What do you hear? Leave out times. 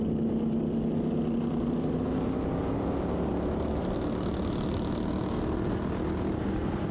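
Race car engine running hard, heard from an onboard camera. The pitch climbs and drops back in long repeated swings, accelerating and easing off lap after lap. Steady road and wind noise runs beneath it.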